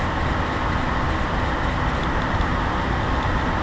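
Steady, even hiss of background noise from a webcam microphone, with no distinct events.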